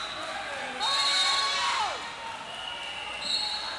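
Din of a busy wrestling tournament hall: steady high whistle tones about a second in and near the end, and a held squeal-like tone that drops sharply in pitch around two seconds in, over voices echoing around the hall.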